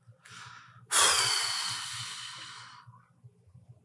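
A person's long sigh close to a microphone: a faint short breath in, then, about a second in, a loud exhale that fades away over about two seconds.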